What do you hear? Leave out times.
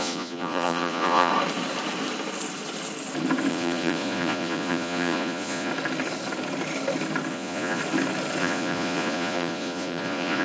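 Small belt sander running, its abrasive belt rasping against a wooden knife-handle scale pressed to it in short passes.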